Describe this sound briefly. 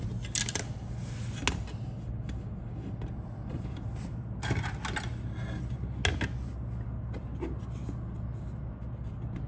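Plastic model kit fuselage halves handled on a cutting mat.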